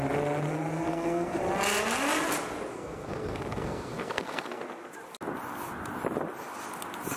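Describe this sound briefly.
A car engine running under way.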